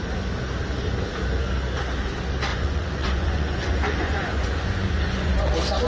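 Steady low outdoor rumble with scattered background voices of people nearby.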